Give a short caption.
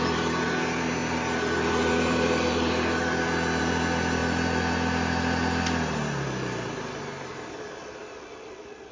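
Vintage 1960s Penncrest cord-reel upright vacuum cleaner, built by Hoover, running with a steady motor hum.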